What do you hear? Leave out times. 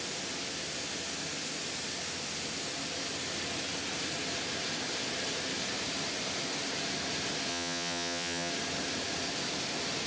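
Steady machinery noise of a running wire galvanizing production line: an even hiss over a constant hum.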